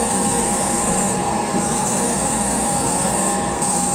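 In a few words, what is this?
airbrush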